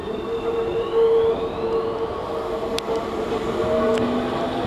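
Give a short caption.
Tobu 30000 series electric train pulling away from a platform, its traction motors' inverter whine rising in pitch in several tones as it speeds up, over growing rumble and wheel noise.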